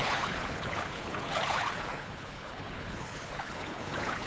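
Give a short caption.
Open-ocean waves splashing around a small ocean rowing boat, with wind buffeting the microphone.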